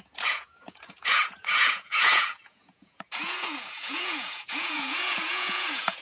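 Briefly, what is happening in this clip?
Electric motors of a Huina RC excavator whining as the boom, arm and bucket move: many short stop-start spurts.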